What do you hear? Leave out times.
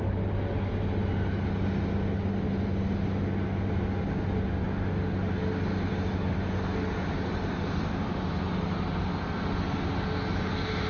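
Cessna 182T Skylane's six-cylinder piston engine and propeller droning steadily at takeoff power as the plane climbs out.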